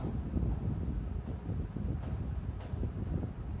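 Steady low rumble of air buffeting the microphone, with a few faint strokes of chalk writing on a blackboard.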